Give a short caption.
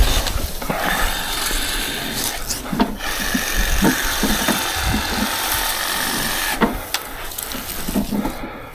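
Billy Goat KV601SP walk-behind leaf vacuum being pushed with its engine off, its wheels and frame rattling and knocking irregularly as it rolls down a metal mesh trailer ramp and over concrete and grass.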